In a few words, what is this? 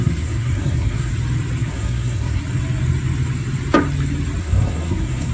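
motor hum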